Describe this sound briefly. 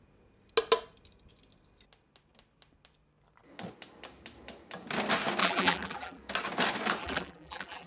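Metal tongs tossing boiled spaghetti with broccoli and bacon in a hot non-stick frying pan. A few sharp clicks come first.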